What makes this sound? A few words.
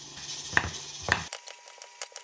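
knife chopping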